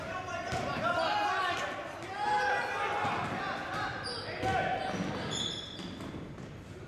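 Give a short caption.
Basketball being dribbled and bouncing on a gymnasium's hardwood floor during a game, with players and spectators calling out throughout.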